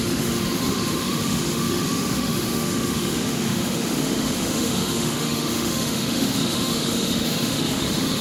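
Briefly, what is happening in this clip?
Hydraulic scrap-metal baler running: a steady mechanical hum from its hydraulic pump and motor.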